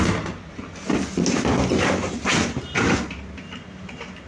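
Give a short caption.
Plastic supplement tubs knocking and bumping against each other and the cardboard box as they are handled and lifted out.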